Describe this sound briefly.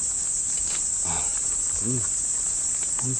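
Steady high-pitched chorus of forest insects.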